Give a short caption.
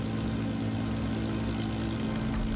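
Supermarine Spitfire Mk IX's Rolls-Royce Merlin V12 engine idling on the ground, its propeller turning, a loud, steady, even drone.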